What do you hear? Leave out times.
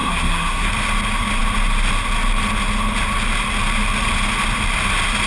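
BMW Z4 Coupé cruising at a steady speed, heard from a camera mounted outside the car. Wind rushes over the camera, with tyre and road noise and a low drone underneath.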